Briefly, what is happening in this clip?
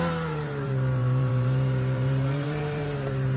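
Snowmobile engine under way.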